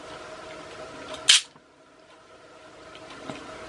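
A single loud, sharp plastic snap about one and a half seconds in as the plastic gearbox casing of a TOMY clockwork toy motor pops apart, with a faint click near the end.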